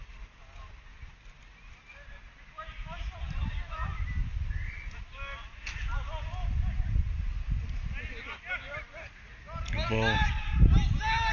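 Players shouting calls to each other across an open football pitch, in short bursts that grow loudest near the end, over a steady rumble of wind on the microphone.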